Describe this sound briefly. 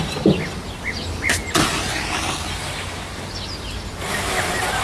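Birds chirping and trilling outdoors, with a few sharp knocks and clatters of firewood being handled and fed into a sheet-metal wood stove; one metallic clang rings on briefly.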